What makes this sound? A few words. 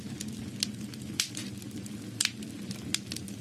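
crackling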